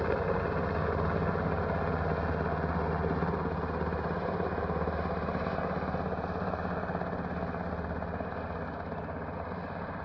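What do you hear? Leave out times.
UH-60 Black Hawk helicopter, its rotor and twin turbine engines running loud and steady.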